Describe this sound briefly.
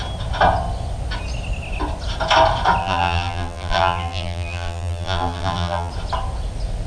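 Outdoor ambience with a steady low rumble and faint high bird chirps.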